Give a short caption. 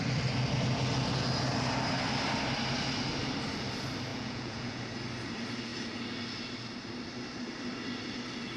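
DB class 219 diesel-hydraulic locomotive, with its two diesel engines, running under power as it hauls a regional train past.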